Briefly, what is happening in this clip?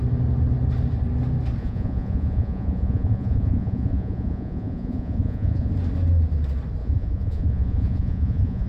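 Interior sound of a Scania L94UB diesel bus under way, heard from a rear seat.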